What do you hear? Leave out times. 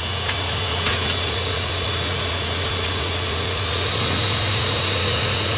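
Machifit 500W ER11 spindle motor running steadily with a drill in its collet.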